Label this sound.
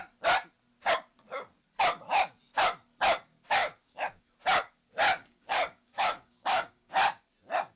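dog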